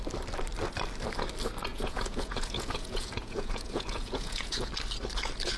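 Close-miked wet chewing and mouth smacks while eating steamed abalone, mixed with a spoon scraping and prying the abalone flesh from its shell. It comes as a dense, uneven run of small clicks.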